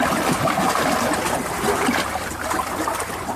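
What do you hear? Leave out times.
Sea waves washing against rocks.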